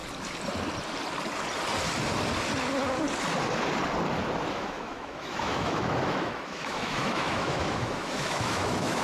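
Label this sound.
lake waves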